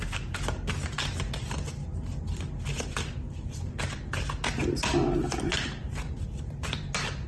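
A tarot deck being shuffled by hand, the cards tapping and slapping together in quick, irregular clicks.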